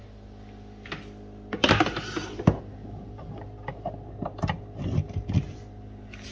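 A blender's power plug and cord being handled and pushed into a wall outlet, heard as scattered clicks, scrapes and rustles, the sharpest about two and a half seconds in, over a faint steady hum. The plug is being reseated to test a blender that will not power on.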